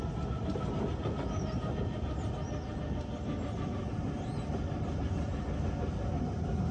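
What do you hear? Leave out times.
Kawasaki C151 MRT train running on the line, with continuous wheel-on-rail rolling noise and a motor whine whose pitch glides up and down as the train changes speed.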